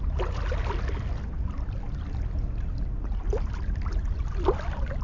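Shallow seawater washing and gurgling among shoreline rocks, with a few short gurgles over a steady low rumble.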